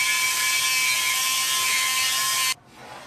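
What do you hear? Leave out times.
Die grinder with a carbide burr grinding out the inside of a cast aluminum intake manifold.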